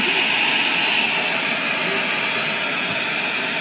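Steady hiss of a glassworker's bench gas torch flame as glass rods are heated in it.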